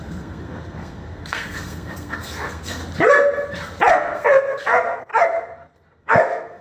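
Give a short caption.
A young Labrador-type dog barking.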